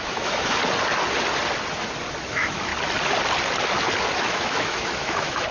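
Water splashing and sloshing as a brown bear swims and wades through a river, an uneven wash of splashes.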